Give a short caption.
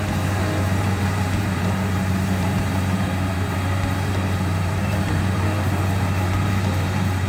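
Kubota rice combine harvester's diesel engine running steadily under working load as the machine cuts and threshes, an even low hum that doesn't change.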